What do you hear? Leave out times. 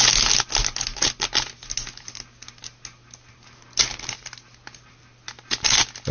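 Foil trading-card pack wrapper crinkling and tearing in bursts as it is worked open by hand.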